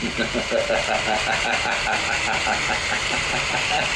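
A voice laughing in a long, even run of quick pulses, about five a second.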